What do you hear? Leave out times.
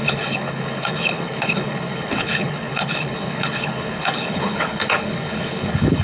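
Kitchen knife slicing French beans on a bamboo cutting board.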